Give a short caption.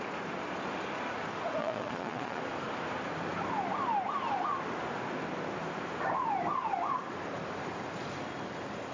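City street traffic noise from passing cars and engines.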